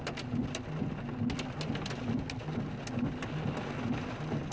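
Rain and hail striking a car's roof and windows, heard from inside the car as a steady patter with scattered sharp ticks. Underneath runs a low hum that pulses evenly about twice a second.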